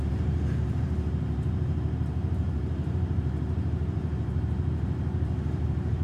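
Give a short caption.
MAN Lion's City city bus engine idling steadily while the bus stands still, a low even hum.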